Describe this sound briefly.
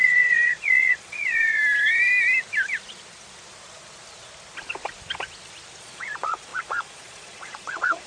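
English White Coturnix quail hen calling.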